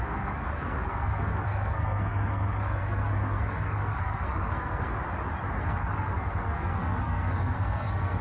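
Small songbirds giving faint, short trills and chirps several times, over a steady low rumble of background noise.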